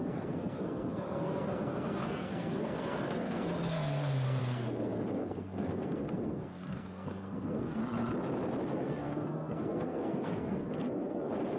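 Small turbocharged hatchback race car's engine revving hard and lifting off as it is thrown through a cone slalom, its pitch dropping sharply about three and a half to four and a half seconds in. Wind buffets the microphone.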